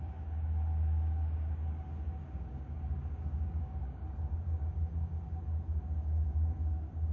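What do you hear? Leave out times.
Steady low rumble, with a faint wavering hum above it.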